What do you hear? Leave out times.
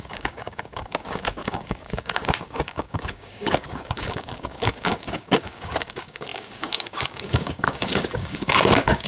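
Plastic toy packaging being crinkled and torn open by hand: many irregular crackles and snaps.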